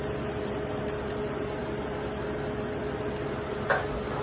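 Gas stove burner igniter ticking rapidly, about four clicks a second, over a steady hum; about four seconds in, a single clink as a glass bowl is set down on the cutting board.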